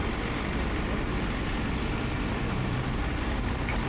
Poznan, Jerzyce district, express tram line - approaching downtown
trams slow down here and take several strong turns, constructions site clanks out of the window.
Poznań, Poland, 18 July 2012, 11:01